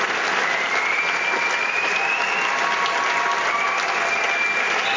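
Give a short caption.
Large audience applauding steadily, with a few high shouts and whistles standing out above the clapping now and then.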